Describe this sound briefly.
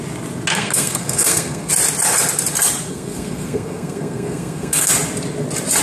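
Metal cutlery clinking and clattering as spoons and forks are dropped into a kitchen cutlery drawer. It comes in two spells.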